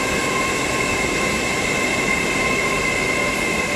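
LNER Azuma (Hitachi AT300) electric multiple unit moving slowly out of the station: a steady whine of a few held tones over an even rumble of the train.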